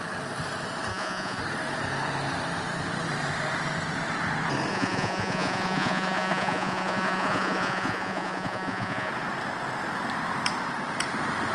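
Road traffic on a busy multi-lane road: cars passing with engine and tyre noise that swells a little around the middle. Two short sharp clicks sound close together about two-thirds of the way through.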